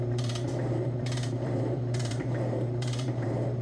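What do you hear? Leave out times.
Ammco 7-inch metal shaper running.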